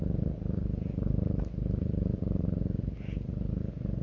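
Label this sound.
cat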